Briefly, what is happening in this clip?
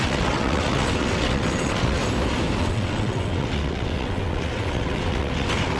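Long freight train of covered sliding-wall wagons rolling past: a steady rumble and clatter of wheels over the rails.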